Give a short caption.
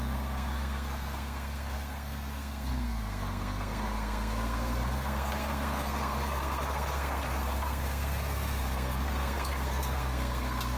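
Komatsu D20P bulldozer's diesel engine running under load, its pitch stepping up and down several times as it works.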